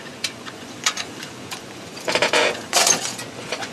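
Handling noises of a heavy brass model steam locomotive being put down on a workbench cutting mat: light clicks, a brief rattle, then one sharp metallic clack about three seconds in as it is set down.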